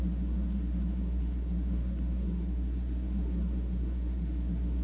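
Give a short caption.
Steady electrical mains hum with a ladder of overtones and a faint hiss, unchanging throughout; no sound of the rockets themselves.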